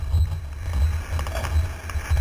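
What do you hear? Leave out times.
Wind buffeting the microphone of an action camera mounted on a windsurfing rig, a heavy low rumble, with the hiss of water rushing past the board that swells and fades. Several sharp thumps come as the board slaps over the chop.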